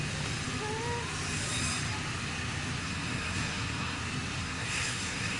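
Steady low rumble and hum of supermarket background noise, with a faint voice about a second in.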